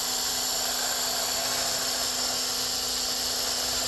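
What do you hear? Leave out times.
Electric stick blender with a whisk attachment running at a steady speed, whisking pancake batter in a plastic bowl. It makes a constant motor whine.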